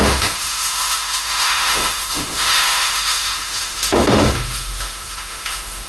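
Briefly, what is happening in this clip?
Spatula scraping and tapping against a frying pan in irregular bursts as zucchini pancake batter is spread and pressed, with the batter sizzling faintly in the oil between strokes.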